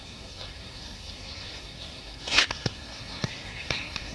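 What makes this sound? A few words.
ambience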